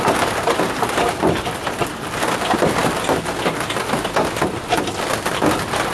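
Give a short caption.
Rain pattering on a polycarbonate greenhouse roof, with scattered clicks and knocks as the plastic camera unit of a bird feeder is handled.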